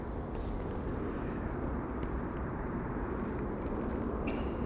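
Steady low drone of background engine-like noise, with a few faint clicks and rustles as a small bream is handled and unhooked.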